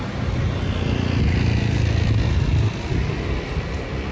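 A motor vehicle driving past close by on a city street. Its engine rumble swells from about a second in, is loudest around two seconds, and drops away before three seconds, over steady traffic noise.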